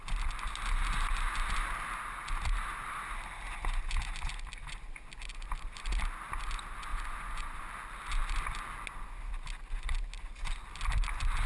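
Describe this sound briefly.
Mountain bike ridden fast over dirt singletrack: a steady rolling rush from tyres and drivetrain.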